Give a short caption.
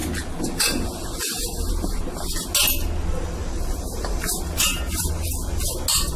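Hand-kneading of hot rice-flour dough in a stainless-steel plate, with irregular sharp metallic clinks as the hands knock against the steel.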